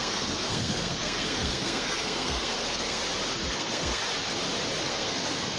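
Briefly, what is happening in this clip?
Tornado wind rushing through a building: a loud, steady rushing noise, with low thumps of wind buffeting the phone's microphone now and then.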